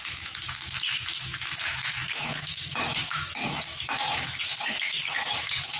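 Nigella seeds and a dried red chilli crackling and sizzling in hot mustard oil in a kadai. From about two seconds in, a spatula stirs and scrapes through the oil in short strokes.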